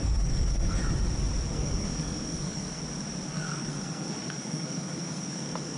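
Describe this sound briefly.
Insects keep up a steady high-pitched drone throughout, with faint scattered bird chirps.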